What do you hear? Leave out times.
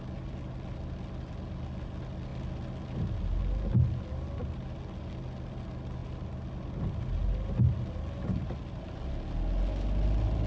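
Inside a car on a wet road: a steady low road-and-engine rumble.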